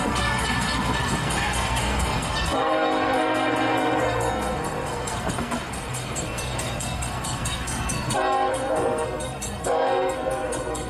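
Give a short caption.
A CSX diesel freight train approaches and passes, sounding its multi-chime air horn in a series of blasts, mostly long with a couple of shorter ones.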